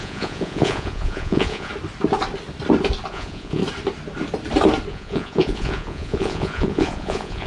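An octopus being kneaded and rubbed by hand in a plastic bucket to work off its slime: irregular wet squelches and slaps with knocks against the bucket, the loudest about four and a half seconds in.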